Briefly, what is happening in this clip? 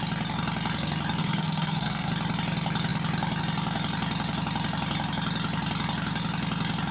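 Stuart Sirius single-acting high-speed model steam engine running on compressed air, a steady rapid mechanical beat. This engine is in like-new condition with perfect valve timing and no appreciable wear.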